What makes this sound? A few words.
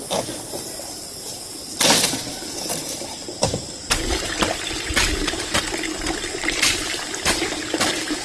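strikes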